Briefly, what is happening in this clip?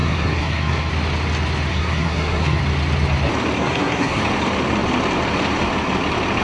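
Engine of a large military vehicle idling with a steady low hum.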